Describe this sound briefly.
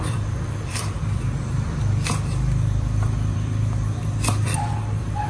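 Kitchen knife chopping green beans on a wooden cutting board: about seven sharp, separate knocks at irregular spacing, over a steady low hum.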